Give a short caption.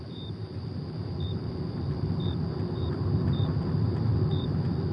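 Night ambience.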